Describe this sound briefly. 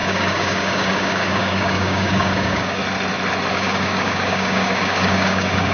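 Kubota DC-70 rice combine harvester's diesel engine running steadily, a loud, even hum, as the machine drives forward through tall grass.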